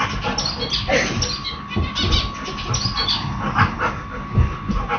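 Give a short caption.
Two dogs play-fighting, a big golden-coated dog and a small black puppy mouthing at each other, with scattered short vocal sounds and scuffling.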